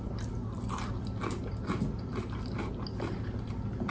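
Close-up chewing of crispy hash brown, a run of small irregular wet crunches and clicks with one sharper crunch about two seconds in.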